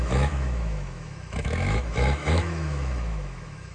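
Mitsubishi Shogun 4x4's engine, just started, being revved several times from the open driver's door, the pitch rising and falling with each blip while it blows out thick smoke. The sound cuts off abruptly near the end.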